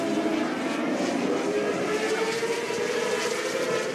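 A pack of non-wing open-wheel race cars racing around a dirt oval, their engines running together in a steady loud drone whose pitch rises gradually.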